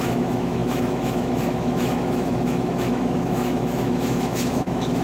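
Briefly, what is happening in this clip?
Barber's scissors snipping hair in short, irregular clicks over a steady electric hum.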